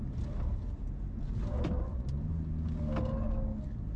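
Toyota Hilux Revo pickup's diesel engine pulling through a slalom at about 60 km/h, its note rising and falling as the driver works the throttle, with three short, sharp chirps.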